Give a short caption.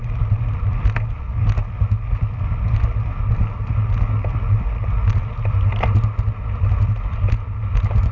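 Wind buffeting the microphone of a handlebar-mounted action camera on a road bike at racing speed, with steady road and tyre noise and scattered sharp clicks and rattles from the bike and mount over the bumps.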